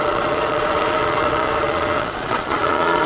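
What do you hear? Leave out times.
Tatra 813 8x8 truck's diesel engine working hard under load, climbing a steep muddy slope, with black smoke from its exhaust stack.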